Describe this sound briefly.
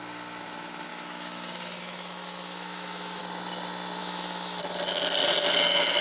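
Bench grinder grinding a steel lathe tool blank, roughing out a parting blade.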